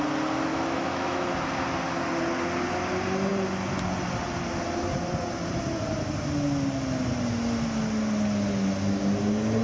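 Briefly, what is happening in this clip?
Sports car engines driving past on a winding road.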